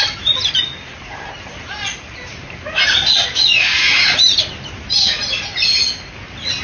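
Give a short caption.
Galahs (pink-and-grey cockatoos) squawking in repeated harsh bursts, with wings flapping. The calls come and go in runs, with a few quieter spells between them.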